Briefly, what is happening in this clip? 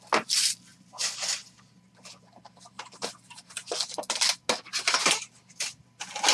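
Hands opening trading card boxes and a foil-wrapped card pack.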